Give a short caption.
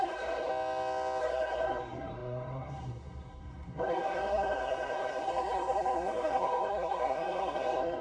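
Freight locomotive's Nathan K-series multi-chime air horn sounding the grade-crossing pattern of long, long, short, long.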